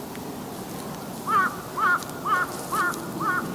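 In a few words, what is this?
crow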